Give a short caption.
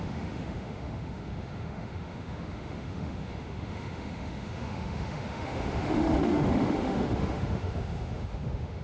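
Rough sea surf breaking and washing up a sandy beach, the rush of water swelling and falling with each wave.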